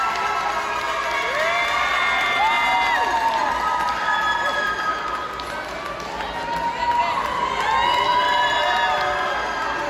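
A small crowd cheering and whooping, with several high voices holding long shouts that overlap, swelling about one and a half seconds in and again near the end.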